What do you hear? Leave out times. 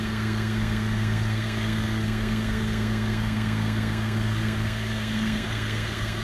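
Biplane's piston engine and propeller droning steadily in cruise, with a rush of air over the wing-mounted microphone.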